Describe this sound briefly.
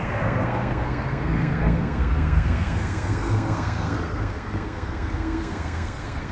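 City street traffic noise.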